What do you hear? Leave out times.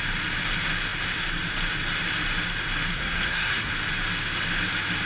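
Steady wind and road noise of a car travelling at highway speed.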